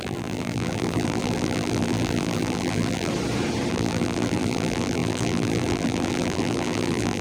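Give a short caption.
MTR metro station platform noise: a train standing at the platform behind the screen doors.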